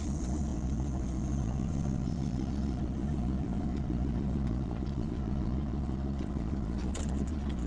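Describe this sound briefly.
Ford F-150 pickup's engine and road noise heard from inside the cab while driving, a steady low drone that shifts in pitch as the truck slows and turns off the road.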